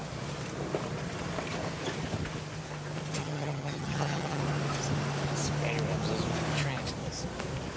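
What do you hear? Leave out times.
A jeep's engine drones steadily as it drives over a rough off-road trail, with wind on the microphone.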